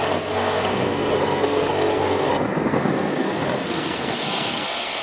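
Engine drone and rushing wind from riding in an open-sided songthaew pickup taxi. About halfway through the engine tones give way to rougher wind and road noise, and near the end this changes to the steady rush of a waterfall.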